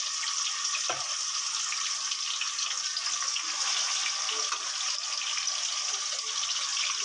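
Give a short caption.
Marinated beef slices sizzling in hot oil: a loud, steady hiss with fine crackling.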